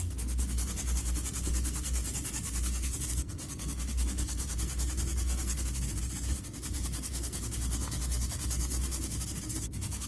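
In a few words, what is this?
baking soda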